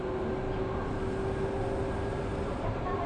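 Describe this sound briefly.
Interior running sound of an Osaka Municipal Subway 66 series train with a Mitsubishi IGBT inverter: a steady rumble of wheels on rail, with a few steady motor and inverter hums beneath it.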